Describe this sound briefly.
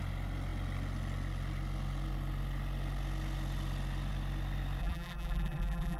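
Massey Ferguson compact tractor engine running steadily at close range while the front loader works.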